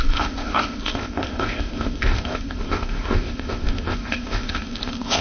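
Close-miked crunching and chewing of crisp raw vegetables, a rapid run of sharp crunches, loudest in the first half second. A faint steady hum sits underneath.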